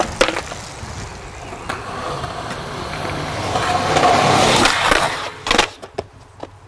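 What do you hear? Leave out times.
Skateboard wheels rolling over concrete, with repeated sharp clacks of the board hitting the ground as tricks are popped and landed.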